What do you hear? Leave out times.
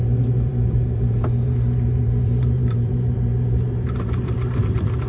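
Electric sewing machine running steadily at an even speed while stitching a seam, with a few faint clicks from fabric handling.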